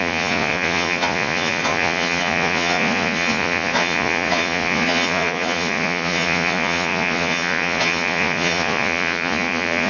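Steady street traffic noise with engines running. Over it come repeated short, sharp scraping strokes of a knife working on a large catla fish, a few strokes a second.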